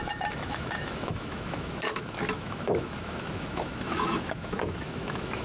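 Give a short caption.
Steady rain drumming on the tent, with irregular knocks and clinks of cookware being handled: a knife scraping on a wooden chopping board and a stainless steel frying pan being picked up and set on the gas stove.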